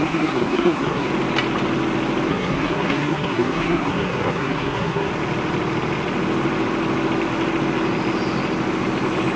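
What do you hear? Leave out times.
Bobcat 418 mini excavator's diesel engine running steadily at idle.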